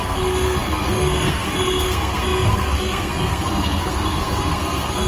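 Ender 3 Pro 3D printer printing: its stepper motors whine in short, repeated tones as the print head moves back and forth laying down filament, over a steady hum from its fans.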